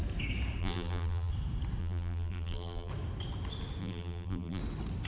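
Indoor futsal play: short squeaks of players' shoes on the wooden hall floor and knocks of the ball being kicked, over a steady low rumble of the hall.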